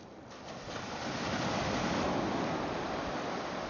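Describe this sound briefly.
Surf breaking and washing up a sandy beach.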